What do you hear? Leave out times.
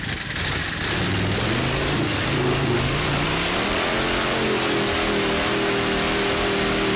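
Home-built Harley-Davidson chopper's V-twin revved hard in a burnout, its rear tyre spinning on the pavement.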